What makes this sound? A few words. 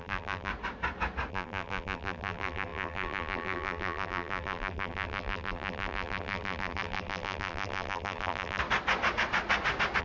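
steam locomotive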